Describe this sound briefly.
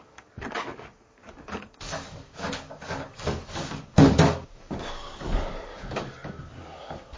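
A busy, irregular run of knocks, clicks and clatter of things being handled and shut.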